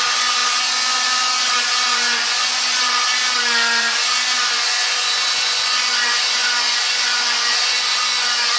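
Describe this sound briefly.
Electric oscillating cast saw cutting through a fiberglass cast: a steady motor whine with a high hiss, its pitch dipping briefly again and again as the blade bites into the cast.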